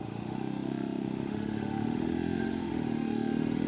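Motorcycle engines running at low revs while being ridden slowly through deep mud, the engine note rising and falling gently with the throttle.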